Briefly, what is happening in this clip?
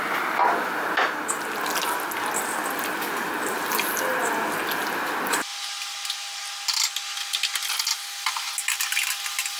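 Water poured into a steel mixing bowl of chicken and starch batter.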